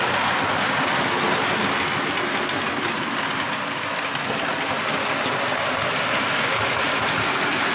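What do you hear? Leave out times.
Model railway train, a model of the BR B1 steam locomotive 61003 hauling its coaches along the layout track: a steady hiss and rumble of wheels and motor running, with occasional faint clicks.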